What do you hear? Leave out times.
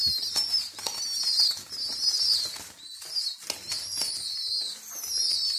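Homing pigeon squab begging while being hand-fed.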